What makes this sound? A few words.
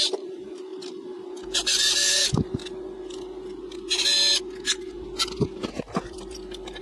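electric screwdriver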